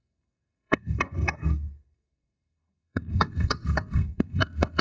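A small steel hammer tapping along the open seam of a thin pressed-steel tube resting on a steel surface, closing the seam. A quick run of about five sharp metallic taps comes about a second in, then after a pause a longer run of about a dozen taps.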